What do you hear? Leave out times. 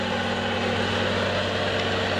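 Caterpillar Challenger MT865C rubber-track tractor's C18 six-cylinder diesel engine running under load while pulling a Lemken reversible plough through the soil.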